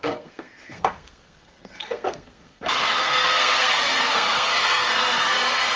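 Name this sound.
heat gun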